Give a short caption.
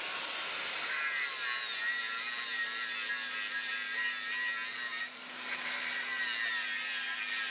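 Metal clinks and knocks, some ringing, as the steel pipe and fixture are handled.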